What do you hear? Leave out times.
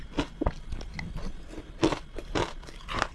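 Ice mixed with matcha powder being chewed and crunched close to a clip-on microphone.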